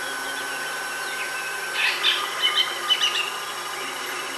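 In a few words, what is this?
bird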